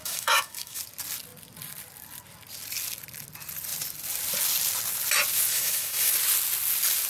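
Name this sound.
spoon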